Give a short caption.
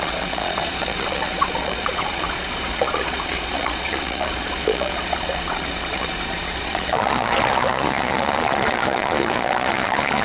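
Water lapping and trickling around a small boat, heard as a faint hiss with scattered small clicks.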